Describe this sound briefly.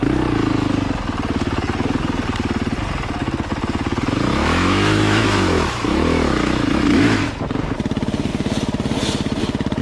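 Dirt bike engine running on a trail ride, its pitch rising and falling over and over as the throttle is opened and closed.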